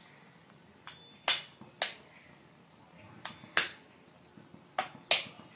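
An egg tapped lightly against the rim of a metal pan to crack its shell: about seven sharp clicks, several coming in quick pairs.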